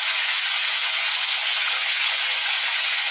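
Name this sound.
stream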